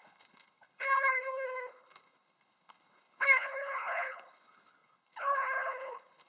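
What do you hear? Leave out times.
Young beagles, about five months old, baying as they run a rabbit's trail.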